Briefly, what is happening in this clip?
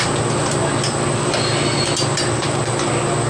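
Scattered light metallic clicks and ticks, irregularly spaced, as a 10 mm socket wrench loosens the bolts of a motorcycle's cylinder head cover. A steady low hum runs underneath.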